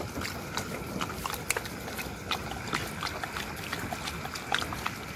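Several stray dogs eating wet chicken rice off newspaper: faint, irregular chewing and smacking clicks over a steady hiss of rain.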